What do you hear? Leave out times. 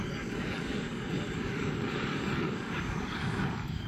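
Handheld propane torch burning with a steady rushing hiss, its flame held into paper and kindling to light a wood fire.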